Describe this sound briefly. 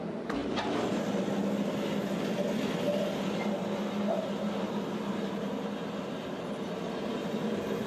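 Woodmaster 725 thickness planer running steadily together with its dust collector, with a steady hum and a wide hiss, as a cupped elm slab is fed through the cutterhead.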